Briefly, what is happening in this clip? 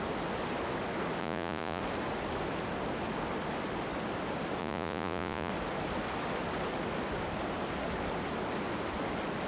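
Whitewater river rapids rushing steadily, an even, unbroken wash of churning water over rocks.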